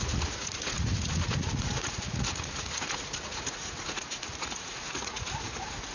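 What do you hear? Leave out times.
A horse's hoofbeats as it jogs on arena sand.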